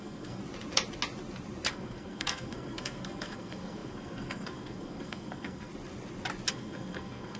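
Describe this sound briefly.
Scattered small sharp clicks of a screwdriver turning screws into the circuit breaker's metal secondary mounting bracket, in two bunches, over a steady low hum.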